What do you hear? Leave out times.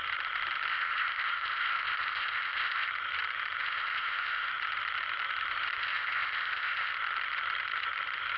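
Tractor working a field, heard as a steady mechanical rattle and din through the action camera.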